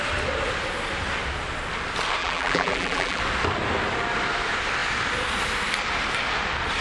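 Ice hockey rink noise during play: a steady, loud rush of noise with a few faint knocks.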